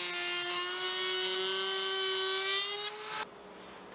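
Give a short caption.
Table-mounted router with a roundover bit cutting a quarter-round profile on the edge of an oak board.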